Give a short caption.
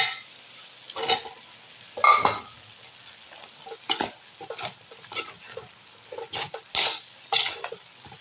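Metal spatula scraping and knocking against a nonstick wok at an uneven pace as diced pork, carrots and potatoes are stirred.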